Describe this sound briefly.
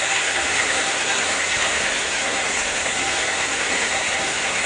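Band sawmill machinery running steadily, a continuous loud mechanical drone with a steady high-pitched tone over it.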